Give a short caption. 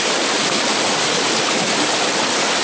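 River water rushing over rocks, a steady, unbroken rush.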